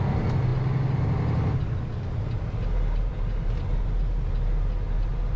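Diesel engine of a semi truck heard from inside the cab as the truck pulls a heavy trailer. The engine runs with a steady low drone; its note changes about two seconds in and settles into a deeper rumble.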